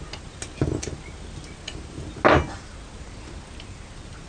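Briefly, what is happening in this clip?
Irregular light metallic clicks and ticks as rotary compressor pump parts are adjusted by hand.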